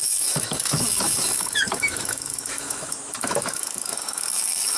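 Spinning reel and rod handling noise while a hooked bass is played beside a boat: irregular clicks and knocks with a couple of short squeaks about two seconds in, over a steady high insect drone.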